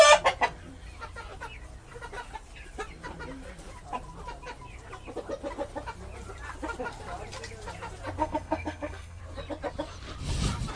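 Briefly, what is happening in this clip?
Chickens clucking faintly.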